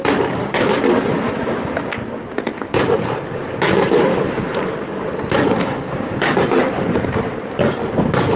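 Aerial fireworks display: a string of sharp bangs from shells bursting, about one a second, with crackling between them.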